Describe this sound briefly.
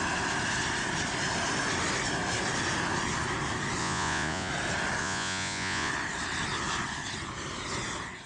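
Gas torch burner burning with a loud, steady rush of flame, as used to melt Izogam bitumen roofing membrane onto a roof.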